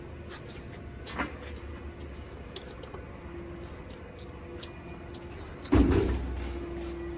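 A steady low mechanical hum with a few light clicks, and one heavy thump about six seconds in, after which a steady hum continues.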